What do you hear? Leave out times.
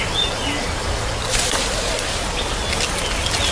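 Birds chirping in a garden: short, scattered high chirps over a steady low background rumble, with a few sharp clicks between them.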